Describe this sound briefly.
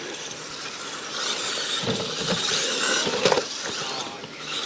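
Radio-controlled monster trucks racing on dirt, their electric motors whining up and down in pitch as the throttle comes on and off. Sharp knocks from landings off the jumps come several times.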